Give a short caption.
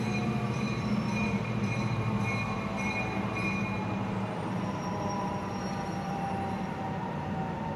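BN 3613 diesel locomotive running at low speed as it approaches, its engine a steady low drone.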